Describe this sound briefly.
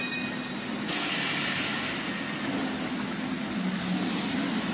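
Stainless-steel continuous frying machine running with a steady machine hum.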